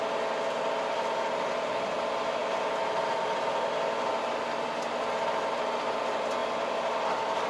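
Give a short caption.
2022 MZ775 tractor's engine running steadily under load while tilling, heard inside the cab, a continuous drone with a steady whining note.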